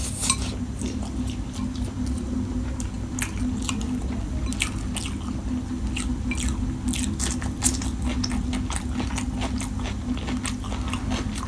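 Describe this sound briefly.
A person eating close to the microphone: chewing a mouthful of Maggi noodles with many small wet clicks and smacks of the mouth.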